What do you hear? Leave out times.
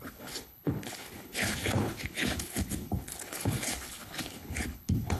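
Glossy slime being handled: sticky, irregular crackling and squelching clicks as it is pulled, folded and squeezed by hand.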